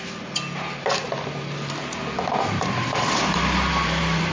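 Steel spoon scraping and scooping thick chutney in a stainless steel bowl, with a few sharp clinks of the spoon against the bowl.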